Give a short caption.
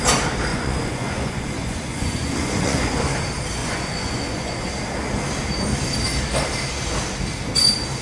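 Manchester Metrolink M5000 trams passing close by over pointwork. There is a steady low rumble of wheels on rail.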